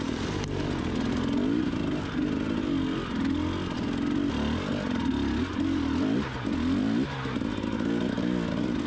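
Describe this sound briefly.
Dirt bike engine revving up and down again and again as the bike is worked over rocks, with a few sharp knocks along the way.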